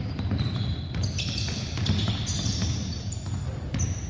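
Several basketballs being dribbled on a hardwood gym floor, with many overlapping bounces. Sneakers squeak on the floor in short high chirps through the middle.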